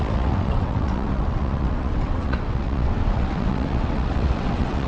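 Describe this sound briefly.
Street traffic heard from a moving bicycle: passing cars' engines and tyres over a steady low rumble on the action camera's microphone.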